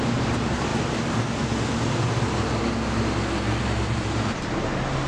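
Steady loud rushing noise of road traffic with a low engine hum under it. The hum drops away about four and a half seconds in.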